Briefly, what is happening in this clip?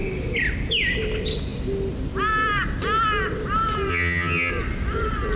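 Songbirds singing and calling.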